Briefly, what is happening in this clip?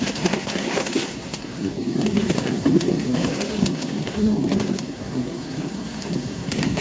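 Mountain bike rolling down a dirt trail: tyres running over dirt and roots, with frequent clicks and rattles from the bike over bumps and a surging rush of wind on the microphone.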